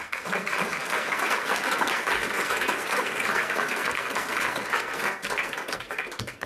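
Audience applauding, a dense patter of many hands clapping that builds quickly and then fades out near the end.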